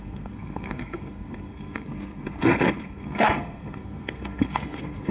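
GoPro Hero 10 retail box being opened from the bottom, breaking its factory seal: light scratching and rustling of the packaging, with two louder tearing or scraping noises a little past the middle, then a couple of small clicks.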